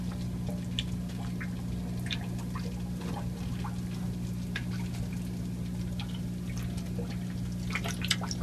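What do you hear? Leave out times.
Goldfish aquarium water: faint, scattered small drips and splashes at the surface.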